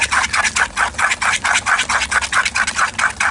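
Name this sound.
spoon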